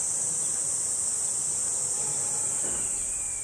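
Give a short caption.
A steady, high-pitched chorus of cicadas, with faint tinkling of glass wind chimes beneath it.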